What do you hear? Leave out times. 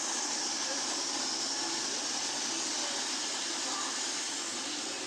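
Class 222 Meridian diesel multiple unit arriving along the platform and slowing to a stop: a steady rush of its underfloor diesel engines and wheels on the rails.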